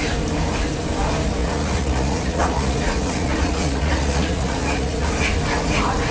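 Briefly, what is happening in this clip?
A wooden spoon stirring and scraping a flour roux in a frying pan on a stove, in many small strokes over a steady low hum.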